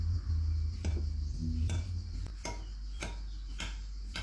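A metal fork is stabbed again and again into a baked cake in a glass baking dish. Each stab gives a sharp click as the tines hit the glass: six clicks, a little over half a second apart.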